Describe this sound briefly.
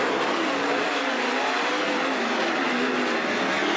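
A field of 410 sprint cars racing: several 410-cubic-inch V8 engines running together, their pitches rising and falling as the cars lift off and get back on the throttle through the turns.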